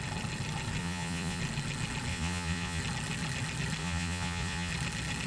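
Cable-driven test rig for a Smiths governor speedometer spinning at about 2,000 revs: the drive and the whirling governor make a steady, loud mechanical running noise.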